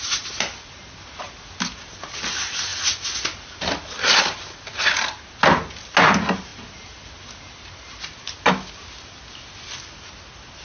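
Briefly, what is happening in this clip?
Handling noises of a new chainsaw saw chain being taken out and looked over: short rustles of packaging with scattered clicks and knocks.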